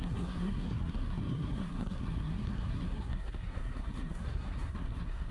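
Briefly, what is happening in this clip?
Yamaha MT-07's parallel-twin engine through an SP Tadao PowerBox full exhaust, ridden at low speed through streets. Its pitch rises and drops with throttle and gear changes.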